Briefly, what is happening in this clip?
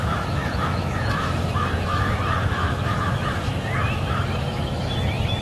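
Outdoor birds calling.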